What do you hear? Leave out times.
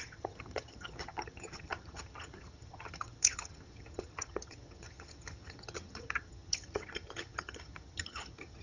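Close-miked biting and chewing of a chicken tikka wrap with crisp lettuce, with many small crunches and mouth clicks all through.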